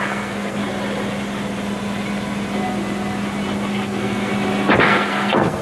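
Arena background noise with a steady low hum; about five seconds in, two sharp thumps half a second apart, a gymnast punching off the springboard and landing a front salto mount on the balance beam.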